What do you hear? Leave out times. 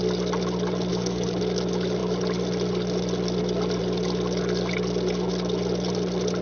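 Aquarium filter running: a steady trickle of falling water over a low, even electrical hum.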